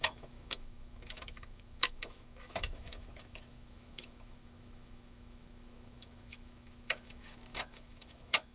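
Scattered sharp metallic clicks of hand transfer tools against the latch needles of a bulky knitting machine as stitches are lifted and hung onto the needle bed, with a faint steady hum underneath.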